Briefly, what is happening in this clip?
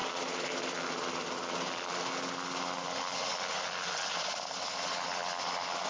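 Alpi Syton AH-130 light helicopter's engine and rotor running steadily in a low hover close by, with a thin high whine over the rotor noise.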